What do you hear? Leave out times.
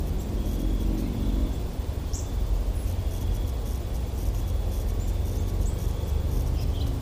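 Garden ambience at dusk: a steady high insect trill under scattered short, high bird chirps, over a low background rumble.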